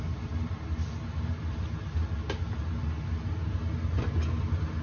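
A steady low machine rumble, with a few faint light clicks scattered through it.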